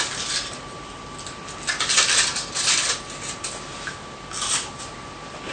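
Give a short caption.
Plastic wrapper of a Milka choco wafer crinkling and tearing in several short bursts as it is opened.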